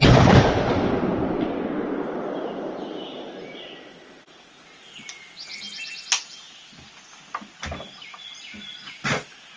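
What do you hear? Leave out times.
Three shots from a Browning Gold 10-gauge semi-automatic shotgun firing 3½-inch magnum slugs.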